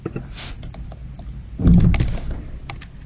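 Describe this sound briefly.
Typing on a computer keyboard: scattered keystroke clicks.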